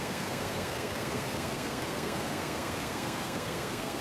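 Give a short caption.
Düden waterfall's falling water, a loud, steady rush of noise spread across all pitches with no breaks.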